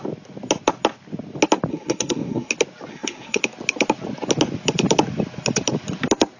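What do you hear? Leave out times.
Wooden mallet striking a steel chisel to chop a mortise in a wooden post.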